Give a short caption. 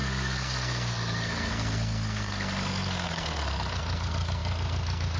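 Homemade tractor's engine idling.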